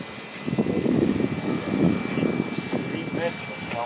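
Radio-control P-51 Mustang model's OS 95 engine flying overhead, a thin steady whine at a distance. Voices and a louder jumble of nearby noise sit over it from about one to two and a half seconds in.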